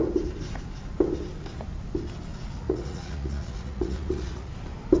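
Felt-tip marker writing on a whiteboard: a string of about ten short strokes, roughly two a second, as a word heading is written out.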